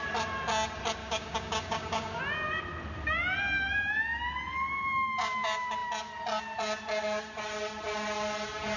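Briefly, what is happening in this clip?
Fire engine responding with its siren wailing up and down.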